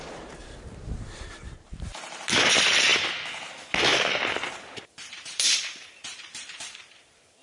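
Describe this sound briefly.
Battlefield gunfire and explosions: a string of sharp bangs, some with short rushing tails.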